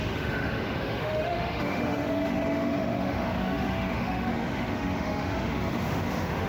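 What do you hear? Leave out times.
Steady rumble of heavy road traffic, motorcycles and cars passing close by under an elevated road.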